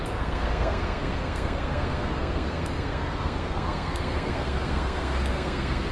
essen, rathaus galerie, click wall
A clicking wall at the ground floor entrance of the gallery, that is underneath the bridge construction.
Projekt - Klangpromenade Essen - topographic field recordings and social ambiences